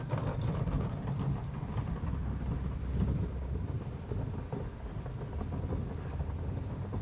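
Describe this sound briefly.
Wheels rolling over a concrete path, rattling over a steady low rumble.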